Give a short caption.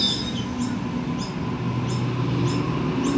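Double-deck electric passenger train running along the platform with a steady low rumble of motors and wheels.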